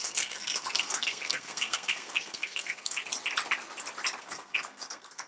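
Audience applauding, a room full of people clapping, thinning out and fading near the end.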